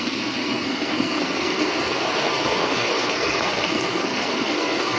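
Two streams of water from a Kelvin water-drop generator falling steadily into plastic pails, making a continuous splashing hiss.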